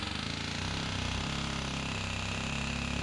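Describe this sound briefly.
A few light metal clanks.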